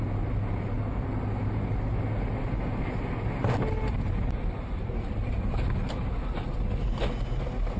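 Car driving: steady engine and road noise, with two faint clicks, one about halfway through and one near the end.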